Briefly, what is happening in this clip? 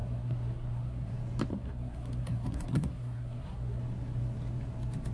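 Typing on a computer keyboard: irregular clusters of key clicks, over a steady low hum.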